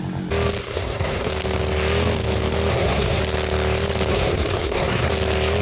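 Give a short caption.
Husqvarna 542RBS two-stroke backpack brush cutter with a nylon-line head. It runs at full throttle.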